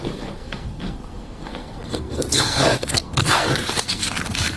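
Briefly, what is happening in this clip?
Blue masking tape being peeled off windshield glass.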